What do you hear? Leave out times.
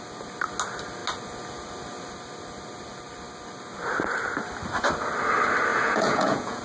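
Fanimation Xonix ceiling fan coasting down after being switched off, blades still turning, with a faint steady hum. Scattered clicks run through it.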